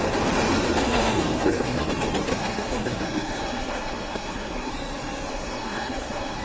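Fast freight train of covered hopper cars rolling past close by: a steady, loud noise of steel wheels on rail and rattling cars, loudest about half a second in.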